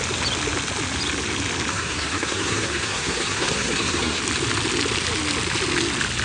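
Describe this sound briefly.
Steady trickling of running water, with short low bird calls repeating throughout.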